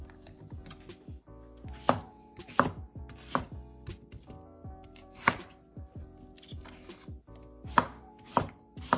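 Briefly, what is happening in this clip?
Chef's knife dicing raw pumpkin on a wooden cutting board.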